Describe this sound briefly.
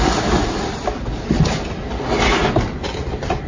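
Two Norwegian Forest Cats play-fighting on a cardboard box: paws thumping and scuffling on the cardboard in irregular knocks.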